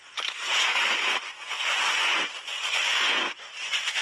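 Crunching of refrozen pink shaved ice being chewed in big bites, in about four crunching bouts of roughly a second each.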